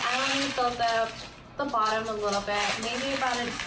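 A woman talking in short phrases, with a brief pause a little before the halfway point.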